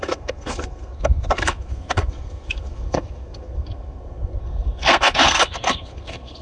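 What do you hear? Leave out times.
Scattered knocks and clicks of lumber and tools being handled.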